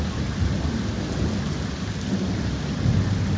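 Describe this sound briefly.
Torrential rain pouring steadily in a thunderstorm.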